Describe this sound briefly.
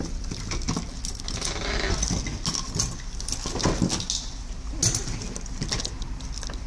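Wires and small items being handled on a workbench: a rustle.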